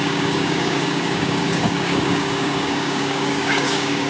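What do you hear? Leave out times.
Steady low hum of a car idling at a standstill.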